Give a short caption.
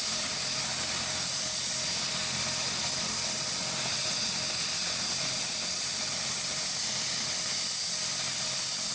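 Ansat helicopter's twin turboshaft engines running on the ground with the main rotor turning: a steady turbine whine over a loud hiss and a low hum, unchanging throughout.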